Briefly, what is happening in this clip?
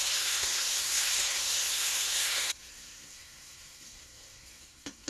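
Vegetables sizzling in hot oil in an iron wok, a loud, steady hiss.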